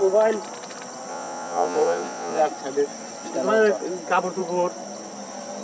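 Steady high-pitched chirring of crickets, with a person's voice talking in short phrases over it several times.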